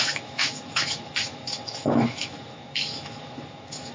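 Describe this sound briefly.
A deck of oracle cards being shuffled and handled: runs of quick, light card slaps and flicks in three bursts.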